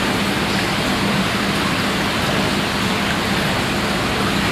Heinerscheid, Luxemburg - Kalborn, Kalborn Mill, laboratory
An der historischen Kalborner Mühle, heute Forschungs- und Zuchtstation für Flussperlmuscheln, im Wasserbeckenlabor. Das Geräusch des Our Wassers in verschiedenen Wasserbecken, sowie Pumpen und Generatoren in einem Kellerlabor, das hier zur Aufzucht und Untersuchung der Muscheln installiert wurde.
At the historical mill of Kalborn that is nowadays a research and breeding station for fresh water pearl mussels. The sound of the Our water in different water basins and water pumps in a cellar laboratory that has been setup here to breed and research the mussels.
Luxembourg, 6 August 2012